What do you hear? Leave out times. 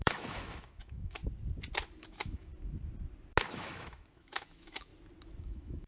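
12-gauge shotgun firing repeated shots at a burning microwave.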